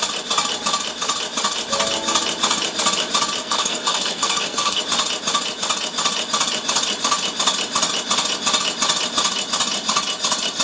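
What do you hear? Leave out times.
Miniature live-steam locomotive chassis running on blocks, its wheels, coupling rods and valve gear turning.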